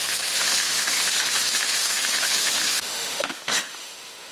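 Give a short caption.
Small whole fish deep-frying in hot oil in a disco pan over a wood fire: a steady, dense sizzle of bubbling oil.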